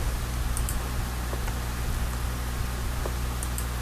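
A few faint, widely spaced computer mouse clicks over a steady low electrical hum.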